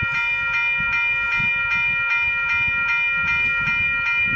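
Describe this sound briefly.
Railroad grade-crossing bell ringing continuously as a steady ringing tone while the crossing signals stay active for a stopped freight train. Under it are irregular gusts of low rumble from wind on the microphone.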